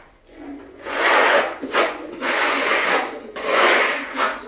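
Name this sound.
trowel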